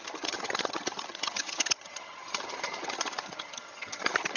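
A small flock of tumbler pigeons landing and settling on gravel ground, wings flapping and clapping in a dense clatter. The flapping thins out about two seconds in and picks up again near the end.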